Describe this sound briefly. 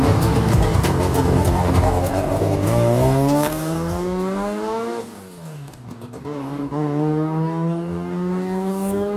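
Rotary engine of a Mk1 Ford Escort accelerating hard.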